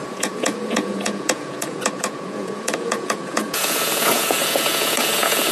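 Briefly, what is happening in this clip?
Egg-coated zucchini slices sizzling in a frying pan over a steady low hum.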